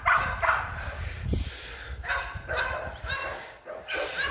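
Pit bull barking and yipping in short, quick, repeated calls, about two or three a second.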